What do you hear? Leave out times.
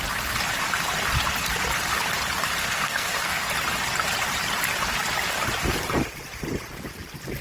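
Rainwater running down a stony woodland path that heavy rain has turned into a small stream.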